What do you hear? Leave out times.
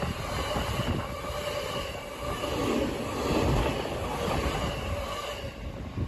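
JR East E231 series 1000 electric commuter train running past close by, its wheels and bogies rumbling on the rails, with a faint high tone above the rumble.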